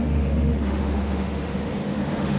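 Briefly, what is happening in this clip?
Twin Mercury Verado 250 V8 outboards running steadily at trolling speed, a constant low engine hum over the rush of wake water and wind.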